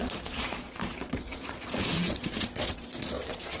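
Clear plastic wrapping crinkling as a stack of plastic-bagged, slabbed comic books is handled and lifted out of a cardboard box, with irregular crackles and sharp taps.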